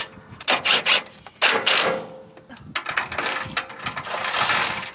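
A 13 mm ratcheting wrench clicking in several short bursts as the clamp bolts on a tie rod adjusting sleeve are tightened, ending in a fast continuous run of clicks near the end.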